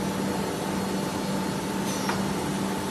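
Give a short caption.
SUDIAO 4-axis ATC CNC router running with a steady mechanical hum of several tones.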